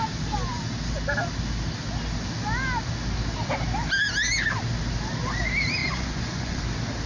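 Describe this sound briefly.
Children's high-pitched shouts and squeals in play, short and scattered.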